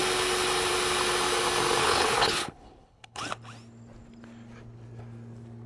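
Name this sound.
cordless drill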